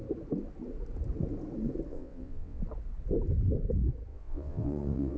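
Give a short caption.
Muffled low rumbling and sloshing of water, heard from a camera held just below the surface while snorkeling, swelling and fading unevenly.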